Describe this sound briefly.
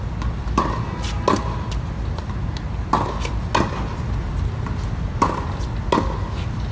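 Tennis balls struck on racket strings in a volley drill.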